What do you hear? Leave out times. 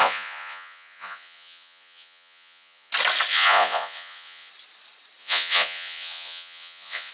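Dry cut branches and brush crackling and snapping in irregular bursts as firewood is gathered, broken and tossed on a littered slope.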